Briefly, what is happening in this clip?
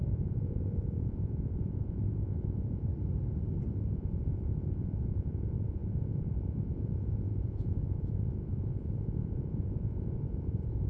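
Steady low rumble of an airliner's engines and rushing air, heard inside the passenger cabin in flight.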